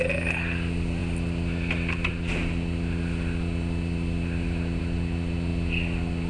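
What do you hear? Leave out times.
Loud, steady low hum made of several even tones stacked together, unbroken throughout.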